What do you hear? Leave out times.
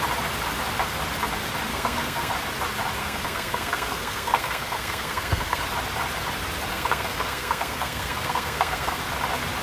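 Steady rain falling, with scattered drops pattering.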